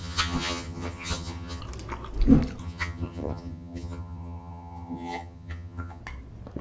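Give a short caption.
Close-miked eating of spicy cold noodles and kimchi: steady wet chewing and crunching, with many small clicks and crackles.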